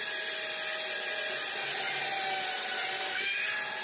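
Cordless drill running steadily under load as it works into the wood of a kitchen cabinet, its motor whine rising briefly about three and a half seconds in.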